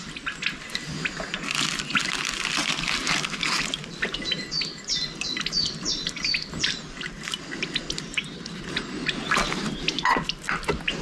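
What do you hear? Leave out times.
Rustling and crinkling of packaging and paper towel, with scattered clicks and taps, as hands unpack a new diesel fuel filter and fit the element into its bowl.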